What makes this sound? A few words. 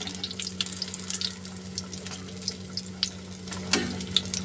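deep frying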